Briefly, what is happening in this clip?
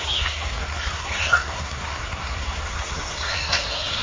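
River water flowing and trickling steadily, with birds calling over it.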